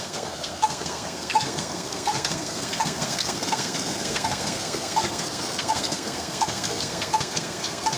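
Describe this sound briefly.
Old black Ruston-type single-cylinder diesel engine running steadily, driving a pump.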